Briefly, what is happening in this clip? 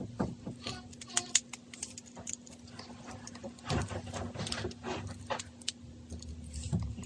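Lego Technic pieces being handled and fitted together: irregular light plastic clicks and rattles, over a faint steady hum.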